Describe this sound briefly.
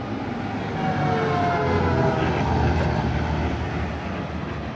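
Two farm tractors' diesel engines passing by one after the other.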